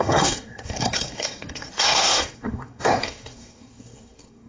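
Metal measuring spoon scraping and clinking in a dish while scooping out a teaspoon of salt: three scrapes, the loudest about two seconds in.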